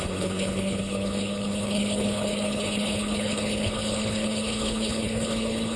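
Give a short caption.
Motorcycle engine under way.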